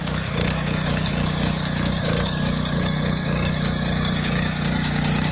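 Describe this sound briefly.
The engine of a WY400B vertical-shaft mini power tiller running steadily under load, its tilling blades churning through soil.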